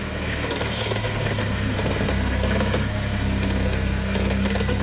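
Safari vehicle's engine idling steadily, a low even hum.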